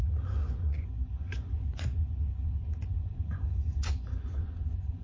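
Stack of chrome trading cards being handled, the front card slid off and tucked behind the rest, giving a few sharp clicks and light rustling of card edges over a steady low hum.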